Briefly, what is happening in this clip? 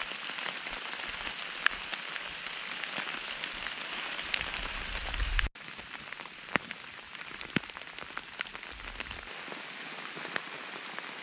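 Steady rain falling, a dense patter of drops. Late on it grows louder and busier as rainwater runs off a poncho and splashes into a metal pan.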